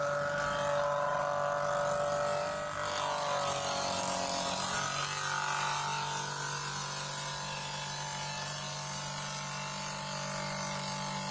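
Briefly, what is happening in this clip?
Electric cutting machine scooping the back of a wooden tennis cricket bat to take weight off. It runs steadily.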